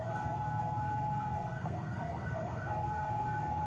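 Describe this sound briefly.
Railway level-crossing warning alarm sounding for an approaching train.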